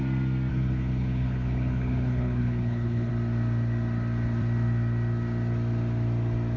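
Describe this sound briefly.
Small tourist boat's engine running steadily under way with a steady droning hum.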